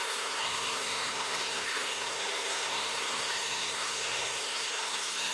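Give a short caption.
Evolution R185 CCSL 185 mm TCT circular saw cutting a long straight line through a sheet of OSB: the motor and blade hold a steady pitched whine over the hiss of the blade chewing through the wood.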